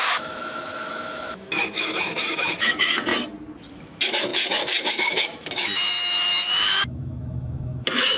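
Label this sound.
metalworking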